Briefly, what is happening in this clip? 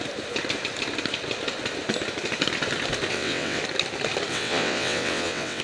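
Paintball markers firing in rapid strings, a dense run of pops with some louder single cracks, over the steady hiss of an orange smoke grenade burning close by.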